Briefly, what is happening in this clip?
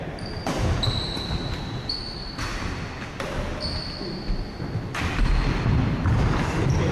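Badminton doubles rally on a wooden indoor court.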